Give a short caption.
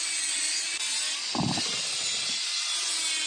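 Hand-held angle grinder with an abrasive disc grinding into wood, a steady rasping hiss over the motor's whine, which drops in pitch each time the disc is pressed into the wood and climbs back as it eases off.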